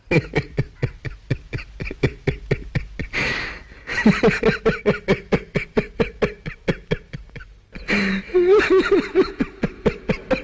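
A person laughing hard in quick repeated bursts, about five a second, with a short break near the end before the laughter resumes.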